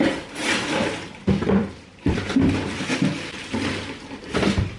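Packaging handled as a rice cooker is unpacked from its cardboard box: cardboard and plastic wrap rustling, with a few knocks.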